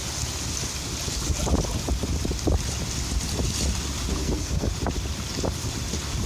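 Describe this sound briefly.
Fishing boat's engine running steadily under way, with wind on the microphone and water moving along the hull.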